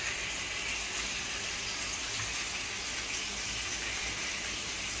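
Steady, faint hiss of a hot sizzler plate of chicken and vegetables still sizzling.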